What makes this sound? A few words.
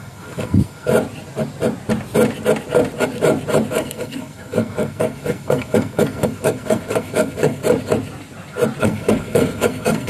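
hand saw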